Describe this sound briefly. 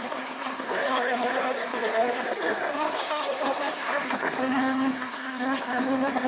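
Two petrol brush cutters (string trimmers) running at high revs, a steady buzzing whine whose pitch wavers up and down as the cutting heads bite into the weeds.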